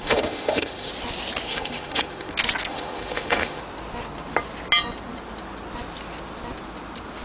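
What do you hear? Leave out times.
Irregular metallic clinks, knocks and light scrapes from the brass case and metal parts of an antique pigeon-racing timing clock being handled and taken apart. Some knocks ring briefly.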